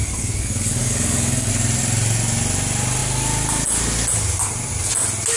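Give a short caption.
Table tennis ball clicking off bats and table in a rally.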